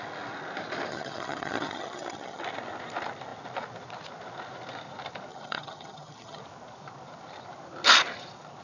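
A model jet's small wheels hit a paved runway with a sharp knock, then roll with a rumbling, clicking clatter. There is a short loud burst about seven and a half seconds in and a thump near the end.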